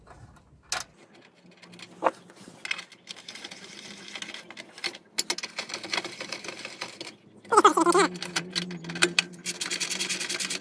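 Hand tool tightening the bolts of an engine's recoil starter cover: a few scattered clicks, then quick, even metallic clicking that grows denser in the last few seconds.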